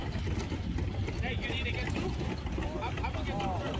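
Voices talking in the background over a steady low rumble.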